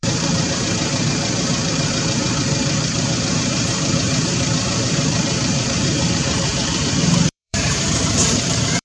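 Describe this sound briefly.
Steady background engine noise from motor vehicles.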